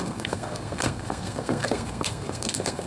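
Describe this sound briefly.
Stiff chromium trading cards being flipped through by hand: faint slides and scattered sharp clicks as each card is moved across the stack.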